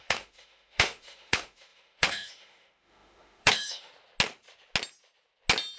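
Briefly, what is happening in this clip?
A string of about thirty pistol shots fired during a USPSA practical shooting stage, mostly in quick pairs.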